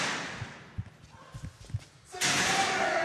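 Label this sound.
crash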